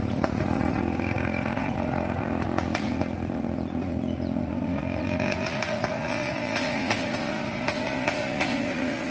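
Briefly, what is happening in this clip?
Small motorcycle engines working under load on a steep climb: a three-wheeled cargo motorbike loaded with riders, with a scooter passing.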